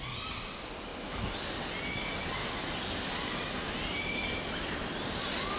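Several 1/10-scale electric RC drift cars running on a smooth concrete floor: their motors whine in short, overlapping rising and falling glides as the throttles are worked, over a steady hiss.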